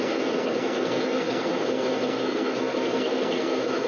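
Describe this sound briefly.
Metal lathe switched on and running steadily, taking a boring cut inside a gear's bore with a boring bar.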